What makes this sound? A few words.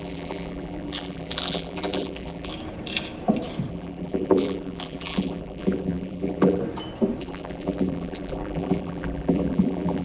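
clicks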